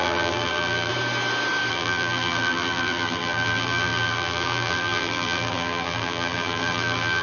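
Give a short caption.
Shop vacuum motor running steadily with a high whine.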